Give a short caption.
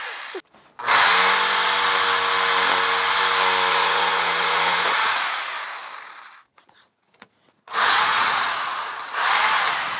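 Cordless jigsaw cutting a rectangular opening through a wooden baseboard side.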